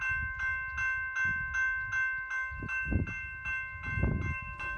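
Railway level-crossing warning bell ringing rapidly and evenly, about two and a half strokes a second, signalling an approaching train. Under it runs a low rumble that swells twice, around three and four seconds in.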